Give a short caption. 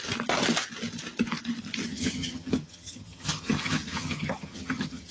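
Hands crushing and squeezing crumbly reformed gym chalk mixed with glitter.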